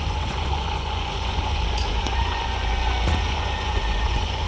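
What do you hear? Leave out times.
Quail deep-frying in a large aluminium pot of hot oil: a steady sizzle and bubbling as the birds are turned over, with a few light clicks of a metal skimmer and wire strainer against the pot.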